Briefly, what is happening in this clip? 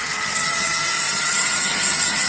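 A 220 V universal (mixer/drill) motor with a drill chuck, run on a 12 V battery: a few clicks.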